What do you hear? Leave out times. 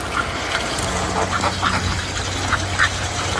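Domestic ducks quacking.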